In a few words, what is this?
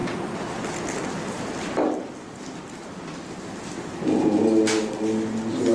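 chanting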